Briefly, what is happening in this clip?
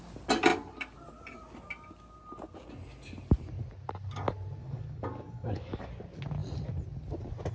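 Scattered clicks and knocks of a metal beam scale being set down and loaded with cuts of pork.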